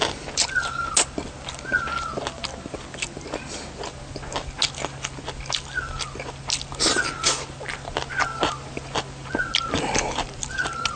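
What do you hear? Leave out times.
A person eating papaya salad with rice noodles and raw vegetables: wet chewing and crunching bites throughout.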